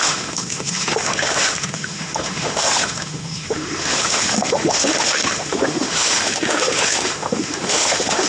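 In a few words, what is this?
kayak paddle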